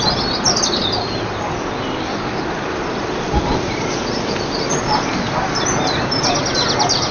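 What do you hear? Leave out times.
Small birds singing and chirping over a steady outdoor hiss.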